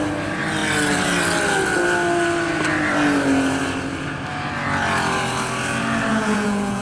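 Historic racing cars passing one after another down the straight under power, each engine note dropping in pitch as it goes by. The sound fades near the end as the last car moves away.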